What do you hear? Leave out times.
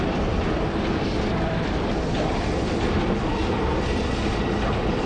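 Laser cutting machine running as it cuts stucco-embossed aluminium sheet: a loud, steady machine noise that does not let up.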